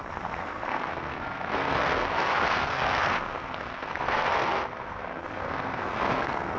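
Airflow buffeting a camera microphone in paragliding flight: a loud, steady rush of wind noise that swells and eases in gusts several times.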